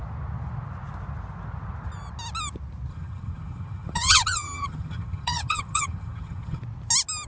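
Squeaky toy ball squeaking as a dog chews on it: short high squeaks that each fall in pitch, in four clusters from about one and a half seconds in, the longest run just past the middle.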